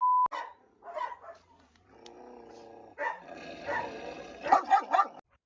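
A short beep near the start, then a German Shepherd-type dog growling low and steadily, breaking into snarls and barks for about two seconds before stopping suddenly.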